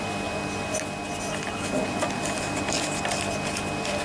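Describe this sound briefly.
Small screwdriver turning a cut-down BA-thread screw into the line terminal block of an electricity meter: scattered light metallic clicks and scrapes, over a faint steady hum.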